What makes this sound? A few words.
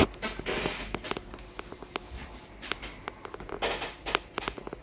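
cockatiel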